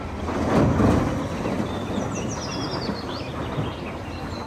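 A loader bucket tipping a load of dark earth into a dump truck's steel bed: a rushing rumble of falling material, loudest about a second in, over the steady running of the machines' engines. Birds chirp a few times in the middle.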